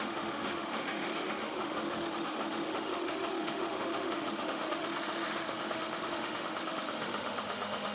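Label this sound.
moped engine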